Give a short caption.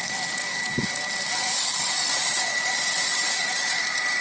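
Electric RC rock crawler (Losi) creeping over dry leaf litter: a steady high whine from its motor and gearing under the crunch and rustle of its tyres in the leaves.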